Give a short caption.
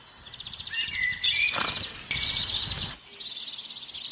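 Small birds chirping and trilling, with a quick repeated high chirp, over a steady background of noise.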